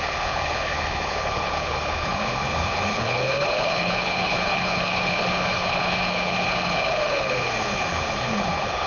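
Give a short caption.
Cooling fan of an XSY-AT1 variable frequency drive spinning up and running with a steady whir.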